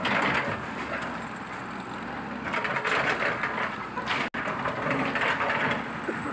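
Excavator bucket breaking into a brick and concrete-block wall: masonry cracking and crunching, with rubble falling, in three bursts: at the start, about two and a half seconds in, and about four and a half seconds in.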